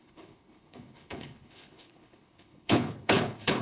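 Three sharp knocks about 0.4 s apart near the end, like hammer blows, from work on a broom head being bound on a broom-winding machine, after a few faint clicks.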